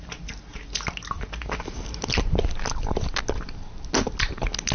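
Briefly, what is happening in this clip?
Close-miked mouth sounds of licking and sucking a hard candy cane: a dense, irregular run of wet clicks and smacks.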